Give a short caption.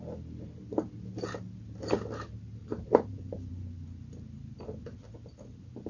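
Soft irregular clicks, ticks and scratching of thin craft wire and beads being handled as the wire is wrapped around a glass bottle neck.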